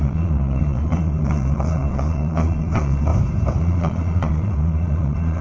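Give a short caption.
Freight cars rolling past on the rails.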